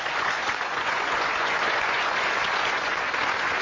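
Audience applauding: a dense patter of many hands clapping that builds over the first second, then holds steady.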